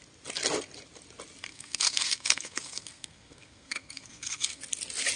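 Crinkly rustling and handling noise in several short bursts, with a few light clicks in between.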